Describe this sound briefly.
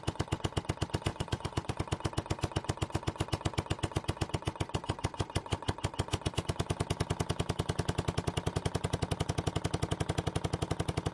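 Cast iron series Briggs & Stratton single-cylinder engine on a Simplicity VC walk-behind tractor running steadily, with a rapid, even train of sharp exhaust reports. It is firing a little hard, which the owner puts down to low compression and points timing that may be off a hair.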